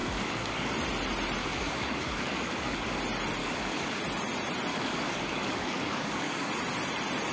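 Fast mountain river rushing over rocks: a steady, even rush of white water.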